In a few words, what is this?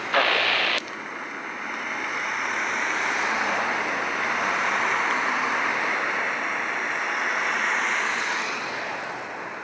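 jet aircraft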